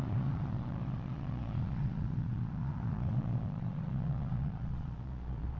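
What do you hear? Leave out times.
Road traffic heard from a bicycle riding along a busy multi-lane road.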